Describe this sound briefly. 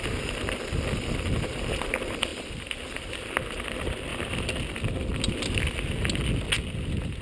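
Mountain bike rolling fast down a rough stony trail: tyres crunching over gravel and the bike rattling, with occasional sharp knocks from bumps. Wind rushes over the camera microphone throughout and gets louder at times.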